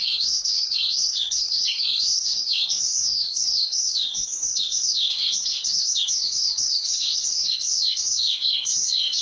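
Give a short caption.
Asian pied starling (jalak suren) singing a continuous, rapid run of high chirps and whistles with no pauses.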